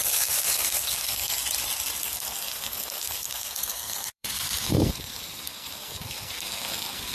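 Chicken and rice sizzling steadily in a GSI Pinnacle non-stick frying pan over a small folding wood-burning twig stove, with one dull thump about four and a half seconds in.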